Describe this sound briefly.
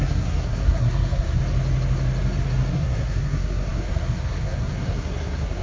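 Ford 5.0 L (302) V8 in a 1996 F-150 idling steadily while warming up just after an oil change.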